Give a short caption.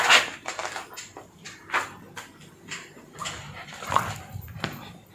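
A pitbull mix and a Siberian husky playing close together, making a string of short, irregular dog sounds.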